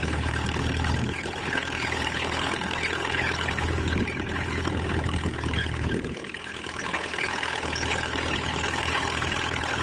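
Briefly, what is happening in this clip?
1941 Caterpillar D2 crawler's four-cylinder D3400 diesel engine running steadily under load as it pulls a two-bottom moldboard plow.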